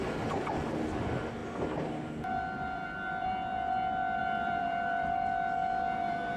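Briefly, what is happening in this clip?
Red-and-white Meitetsu electric train passing through the station at speed, its wheels clattering over the rail joints in a rapid run of clicks.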